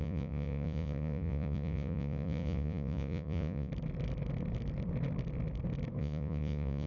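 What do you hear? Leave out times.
Steady wind rushing over a bike-mounted camera's microphone while riding a road bike, mixed with tyre and road rumble, heaviest in the low end.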